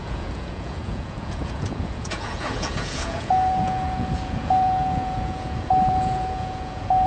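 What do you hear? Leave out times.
A freight train of open-top gondola cars rolling past with a steady low rumble of wheels on rail.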